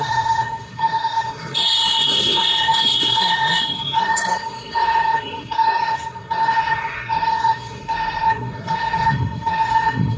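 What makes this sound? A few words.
crossing alarm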